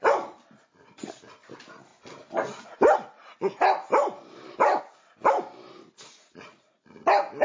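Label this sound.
dog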